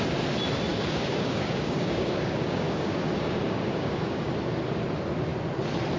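Steady rush of sea surf on a beach, mixed with wind noise on the microphone.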